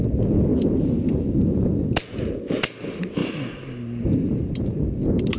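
Shotgun fired twice in quick succession at a flying pheasant, two sharp cracks about two-thirds of a second apart, over steady wind noise on the microphone.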